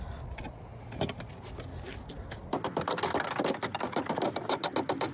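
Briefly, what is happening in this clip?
Hand tool scraping and raking old mortar pointing out of a brick joint above lead step flashing.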